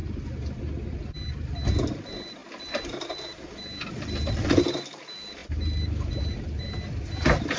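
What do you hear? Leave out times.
Small fishing boat under way, its engine and wind making a low rumble on the microphone that cuts in and out.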